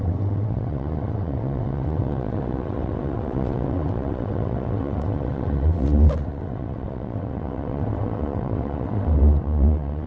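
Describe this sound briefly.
Road and engine noise heard inside a moving car: a steady low rumble, with a few louder low thumps scattered through it.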